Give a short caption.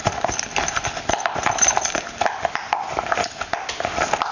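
Silicone pop-it fidget toy bubbles being pushed in with the fingers: many short pops and clicks in a quick, uneven run.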